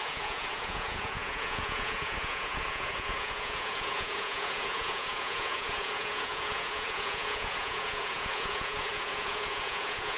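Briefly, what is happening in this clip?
Vertical high-speed film slitting machine running at a steady speed: a constant whir and hiss with a faint steady hum underneath.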